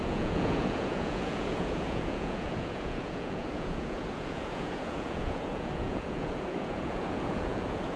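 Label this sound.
ocean waves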